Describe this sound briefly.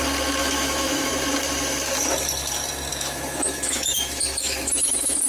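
Benchtop drill press running and drilling through welded metal, its motor humming steadily while the bit cuts.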